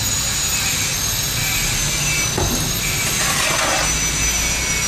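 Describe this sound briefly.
A hoe knocking and scraping through sand and cement while mortar is mixed by hand: a few sharp knocks.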